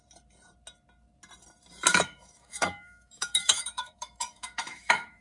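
A metal fork clinking and scraping against the nonstick pot of a Dash Mini rice cooker and a ceramic plate as the pot is lifted off a turned-out frittata: two sharp clinks, then a quick run of clicks and scrapes with short ringing strikes.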